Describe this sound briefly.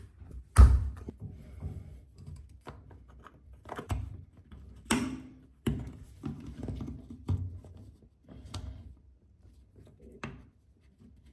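Irregular taps, clicks and knocks of hands and tools working on plastic and aluminium shower trim against tiles, with short pauses between.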